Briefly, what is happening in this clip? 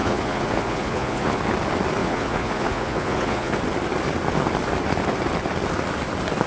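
Heavy rain falling steadily.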